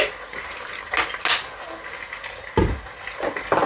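A few light clicks and knocks from handling a plastic bottle of fish sauce over a pot of raw chicken, then a dull thump late on as the bottle is set down on the kitchen worktop.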